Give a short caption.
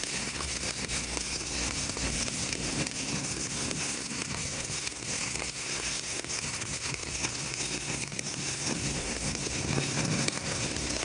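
Stick (shielded metal arc) welding arc burning steadily at a coated electrode, with a continuous dense crackle.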